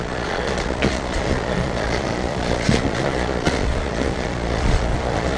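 Gloved hands crumbling and stirring potting soil with perlite in it: a soft rustling with a few faint crackles, over a steady low hum.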